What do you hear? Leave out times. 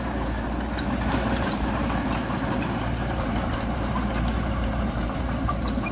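Heavy diesel construction machinery running steadily under load, with scattered metallic clanks.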